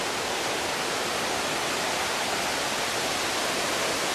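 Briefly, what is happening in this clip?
Victoria Falls' roar.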